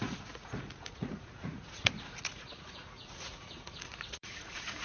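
Papaya flower clusters rustling and snapping as they are picked by hand from the tree, a run of small crackles and clicks with one sharper snap about two seconds in.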